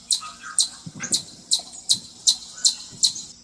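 Chipmunk giving its repeated 'chip' alarm call: sharp, high chips at an even pace of about two and a half a second, stopping about three and a half seconds in.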